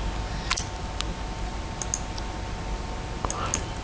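Computer mouse button clicks: several short, faint clicks spaced irregularly, the loudest under a second in, as line end points are clicked in a CAD sketch.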